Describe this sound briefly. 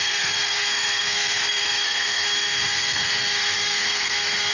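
DeWalt cordless drill with a 3/16-inch bit running flat out, drilling out a pop rivet that holds a vacuum motor's bearing plate.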